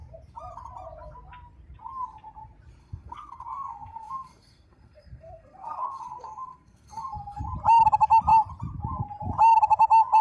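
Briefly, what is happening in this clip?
Zebra dove (perkutut) singing loudly at close range.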